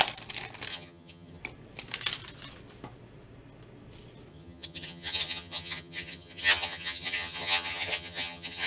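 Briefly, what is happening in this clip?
Foil trading-card pack wrappers being torn open and crinkled by hand, in three bouts of tearing and crumpling with short lulls between.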